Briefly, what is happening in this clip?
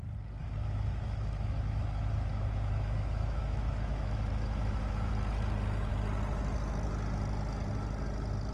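Antique tractor engines running steadily.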